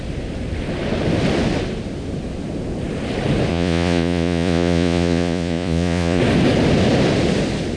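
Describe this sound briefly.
Ocean surf.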